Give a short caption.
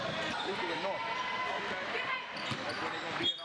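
Basketballs bouncing on a hardwood gym floor amid the echoing chatter of players and onlookers in a large gym.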